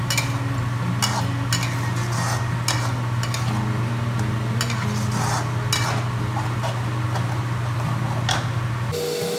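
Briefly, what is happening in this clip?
Metal spatula stirring and scraping green chilli sambal frying in oil in a wok, with irregular clinks against the pan and a light sizzle.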